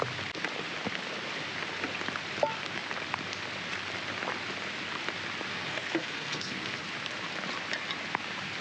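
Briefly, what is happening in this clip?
Heavy rain falling steadily, with many individual drops ticking sharply on nearby surfaces.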